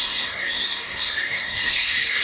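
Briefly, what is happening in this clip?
Several forest songbirds singing and chirping at once: a dense chorus of short, overlapping calls and quick whistled glides.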